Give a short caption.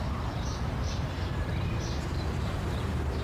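Outdoor ambience: small birds chirping in short repeated bursts over a steady low rumble.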